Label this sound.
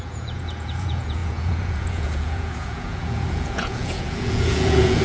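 vehicle engine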